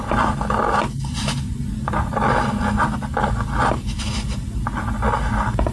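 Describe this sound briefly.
Felt-tip marker nibs scratching back and forth on a white cardboard box as colour swatches are laid down.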